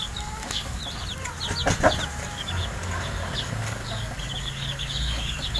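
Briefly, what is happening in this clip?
Five-day-old Javanese village chicks peeping continually in quick, high chirps, while the mother hen clucks now and then.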